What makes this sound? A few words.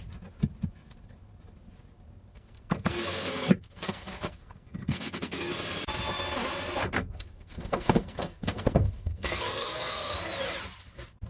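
power drill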